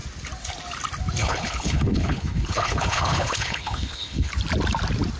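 Shallow pond water splashing and sloshing in irregular bursts, heavier from about a second in.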